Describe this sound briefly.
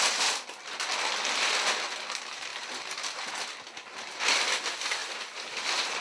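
Plastic shopping bag and cellophane snack packets rustling and crinkling as they are handled. It comes in several bursts.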